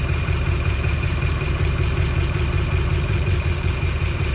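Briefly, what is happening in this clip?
LML Duramax 6.6 L V8 turbodiesel starting just after a fuel filter change.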